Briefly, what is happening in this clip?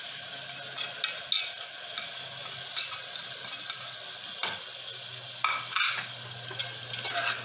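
Sliced onions sizzling in hot oil in a steel pot, stirred with a metal spoon that scrapes and knocks against the pot.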